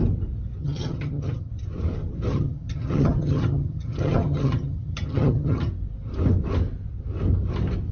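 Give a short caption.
Clutch pedal being worked repeatedly through a new cable-clutch conversion on a 1966 Mustang.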